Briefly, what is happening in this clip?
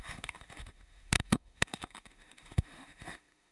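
Rumbling wind and handling noise on a GoPro microphone aboard a kayak, broken by several sharp knocks.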